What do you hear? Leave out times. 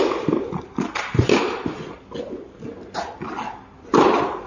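Tennis rally: sharp pops of racket strings hitting the ball, with ball bounces and court footfalls between them.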